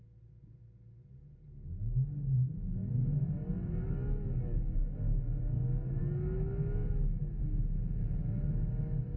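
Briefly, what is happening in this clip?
Car engine heard from inside the cabin.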